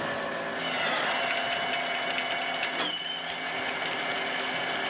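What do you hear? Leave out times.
Metal-turning lathe running steadily as its tool cuts a spinning workpiece under flowing coolant: a continuous mechanical whir with several steady whining tones.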